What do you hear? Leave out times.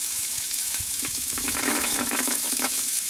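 Green peas frying in oil in a large aluminium pot: a steady high sizzle, with a metal spatula scraping and knocking against the pot as it stirs.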